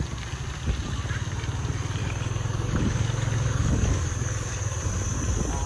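Small motorbike engine running steadily at low road speed, a continuous low rumble heard from the rider's seat.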